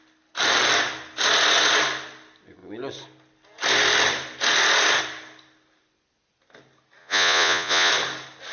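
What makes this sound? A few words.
drill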